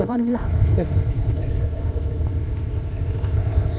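Motorcycle engine running under way, heard from on the bike: a steady low rumble that is loudest about a second in. A voice speaks briefly at the start.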